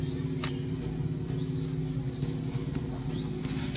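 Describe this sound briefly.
A steady low engine-like hum that does not change.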